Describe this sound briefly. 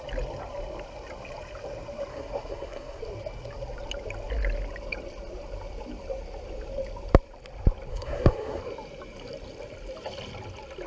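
Underwater sound picked up by a camera in a waterproof housing on a hand-held pole: muffled water noise with a steady hum and scattered faint clicks.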